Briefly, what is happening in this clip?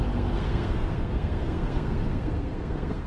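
Ride on a Honda SH150i scooter in dense city traffic: a steady low rumble of the running engine and road noise.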